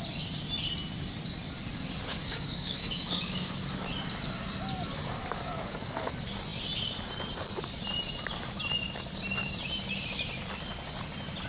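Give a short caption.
Steady high-pitched chorus of insects.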